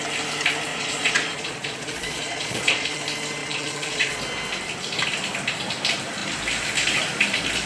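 Water running through a 5900-BT filter control valve as it is advanced through its regeneration cycles, a steady rush with scattered light clicks. A faint steady hum under it fades out about halfway through.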